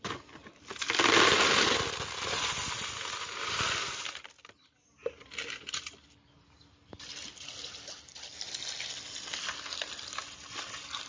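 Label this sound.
shell washing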